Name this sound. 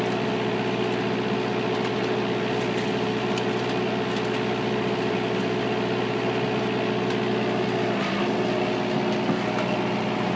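boat engine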